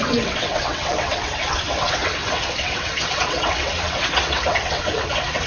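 Steady running, splashing water at a koi pond, a continuous even rush.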